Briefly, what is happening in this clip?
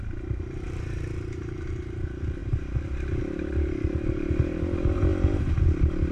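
Honda dirt bike engine under way, revving up and dropping back again and again as the rider accelerates and shifts along the trail, with clatter and scraping from the bike over rough ground.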